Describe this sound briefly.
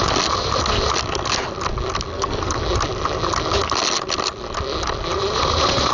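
Toy remote-control car's electric motor and gears whining as it drives over concrete, with scattered clicks. The whine swells and fades as the car speeds up and slows, and drops away briefly a few times.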